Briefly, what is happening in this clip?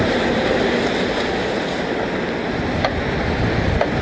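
Sea water washing and churning in the wake of a passing fishing trawler.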